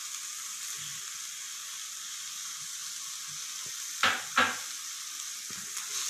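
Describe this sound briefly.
Soya keema with diced potato and peas sizzling steadily in a frying pan.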